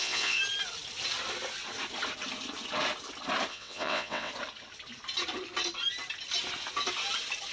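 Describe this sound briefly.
Water gushing from a pump spout onto jackfruit seeds in a plastic basket as they are rinsed, with the seeds and basket clattering.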